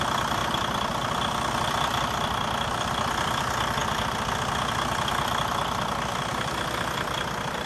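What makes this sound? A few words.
truck engine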